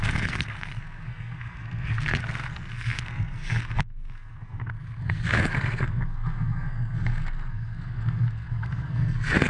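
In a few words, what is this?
boat hull splashing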